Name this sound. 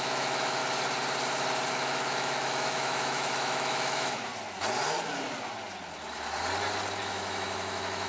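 tractor engine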